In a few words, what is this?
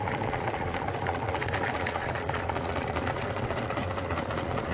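meat grinder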